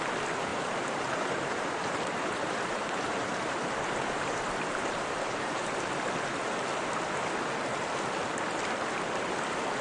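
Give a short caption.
Running water, a steady, even rush with no breaks or changes.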